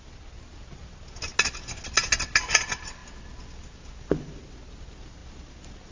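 Metal and glass communion vessels clinking against each other as they are cleaned at the altar after communion: a quick run of sharp clinks lasting about two seconds, then a single knock a moment later, over a steady low room hiss.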